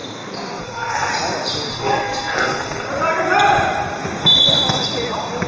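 A basketball bouncing on a hardwood gym floor during play, a few separate bounces in a reverberant hall, with a brief high squeak about four and a half seconds in.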